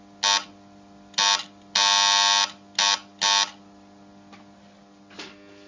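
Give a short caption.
Electric buzzer sounded by hand with a telegraph key in an irregular string of short and long, Morse-style pulses, over a steady electrical hum.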